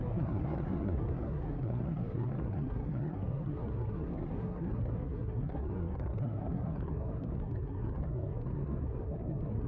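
Space Shuttle Atlantis's solid rocket boosters and main engines during ascent shortly after liftoff: a steady, dense rumble, strongest low down.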